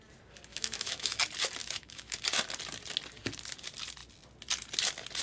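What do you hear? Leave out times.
Packs of 2024 Topps Heritage baseball cards being torn open by hand, the plastic wrappers crinkling and crackling in irregular spurts with brief pauses.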